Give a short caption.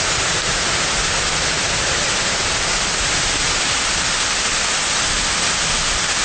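Falling water from small waterfalls and cascades running over mossy rock, a steady rushing hiss.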